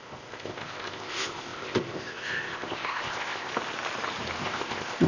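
Sliced potatoes frying in hot oil in a large wide pan: a steady sizzle with scattered sharp pops and crackles. It grows louder over the first couple of seconds.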